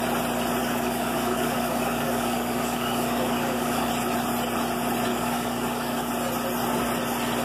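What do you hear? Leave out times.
Aquarium pump humming steadily: one constant low tone over an even hiss.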